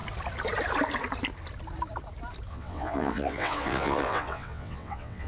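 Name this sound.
water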